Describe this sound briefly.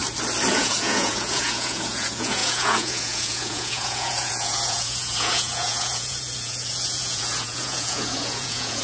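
Water jetting from a garden hose spray nozzle and hissing and splashing against a riding lawn mower's plastic body and deck. The splash sound keeps shifting as the jet is moved over different surfaces.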